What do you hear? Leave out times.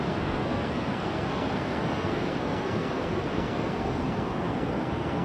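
Fast-flowing river water rushing, a steady, even noise.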